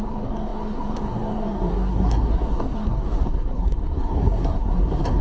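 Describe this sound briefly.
Car's engine and road noise heard from inside the cabin, a steady hum.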